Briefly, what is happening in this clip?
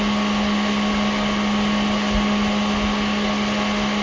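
Steady electrical hum and fan whir from workshop equipment: one strong low tone with fainter higher tones over an even hiss, unchanging, with a couple of faint ticks.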